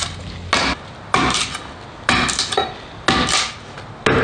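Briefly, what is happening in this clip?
Hand axe chopping along the edge of a wooden barrel stave held on a stump chopping block, hewing the stave to shape.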